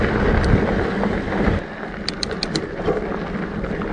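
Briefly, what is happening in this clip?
Wind buffeting the camera microphone over the rumble of 27.5-plus mountain bike tyres rolling fast down a gravelly dirt trail.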